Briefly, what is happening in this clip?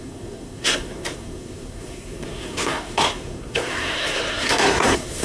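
Kitchen tap water running as a head of cabbage is rinsed, amid scattered light clicks and knocks.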